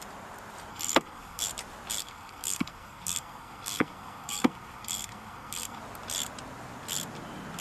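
Ratchet on a 14 mm spark plug socket clicking in short bursts, about two back-strokes a second, as a spark plug is tightened down, with a few sharp metal knocks among them.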